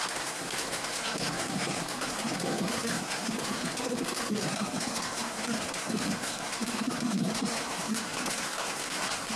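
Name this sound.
thunder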